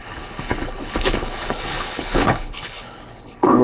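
Rustling and scraping of packing material in a cardboard box, as styrofoam corner pieces and a plastic bag are handled, with a few small clicks. It dies down about two and a half seconds in.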